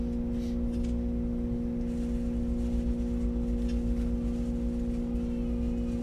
Hamm main station, the ICE train splits here. intense drone in cabin during train stop.
(tech: sony pcm d50, audio technica AT8022)